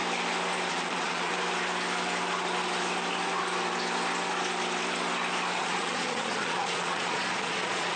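Aquarium filtration running: a steady rush and trickle of moving water, with a low, steady pump hum underneath.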